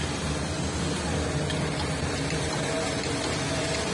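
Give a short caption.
A press running with a steady mechanical hum while it pushes a motorcycle crankshaft's flywheel half down onto the crankpin.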